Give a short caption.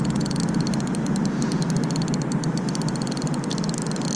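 Steady outdoor noise of wind on the microphone and a distant traffic hum, with a high, fine whir from a spinning reel being cranked through the retrieve.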